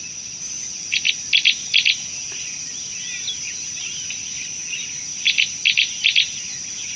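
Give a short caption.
Small birds calling.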